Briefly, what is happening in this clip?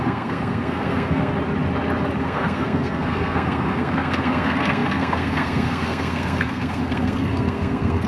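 Tata Hitachi 210 hydraulic excavator's diesel engine running steadily under load.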